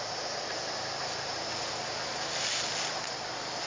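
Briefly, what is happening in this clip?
Insects keeping up a steady, high-pitched drone, with a few sharp clicks and some faint rustling from the hammock strap being worked around a tree trunk.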